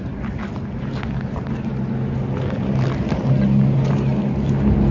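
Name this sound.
vehicle engine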